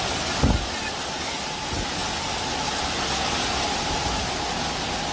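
Rough storm surf breaking along a seafront: a steady rushing roar of water. A low thud comes about half a second in and is the loudest moment, with a smaller one about two seconds in.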